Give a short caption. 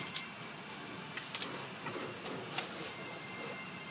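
Automatic car wash heard from inside the car's cabin: water spraying and soft-cloth wash strips slapping and swishing over the body and windshield, with many small knocks.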